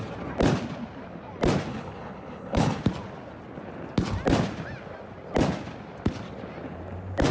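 Aerial fireworks shells bursting overhead: about nine sharp bangs, roughly a second apart, each trailing off in a short echo.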